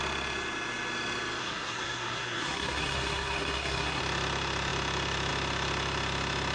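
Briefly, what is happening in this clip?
Milling machine spindle running steadily while an end mill cuts a radius scallop into a metal part held on a rotary table. The steady machine hum shifts a few times.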